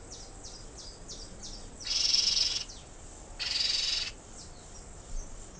Tangará, Rio Acima - MG, 34300-000, Brasil - Baby pionus (parrots) screaming
2 baby pionus (parrots) screaming on the roof in the interior of Minas Gerais, Brazil.
Twin sound: neighing horse
Recorded by a MS Setup Schoeps CCM41+CCM8
in a Cinela Windscreen Pianissimo
on a MixPre-6 – Sound Devices Recorder